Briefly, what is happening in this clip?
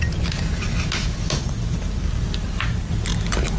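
Lipstick being drawn across lips: small sticky clicks and crackles at irregular intervals over a low steady hum.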